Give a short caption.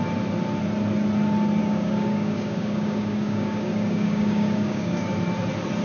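Steady hum of building machinery.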